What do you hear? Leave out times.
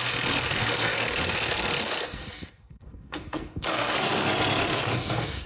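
Makita cordless driver running bolts out of a riding mower's rear suspension piece, in two runs.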